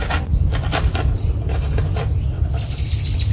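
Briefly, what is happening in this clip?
Carrot grated on a stainless steel box grater: runs of quick rasping strokes, broken by pauses and a few low knocks.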